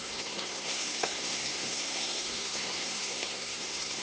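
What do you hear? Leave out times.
Cornflour-dusted chicken and mutton patties shallow-frying in oil in a pan: a steady sizzle, with a few light clicks as they are handled.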